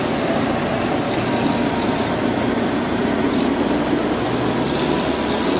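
Engines of WWII-era US Army trucks running as the convoy drives along, a steady engine noise mixed with road noise.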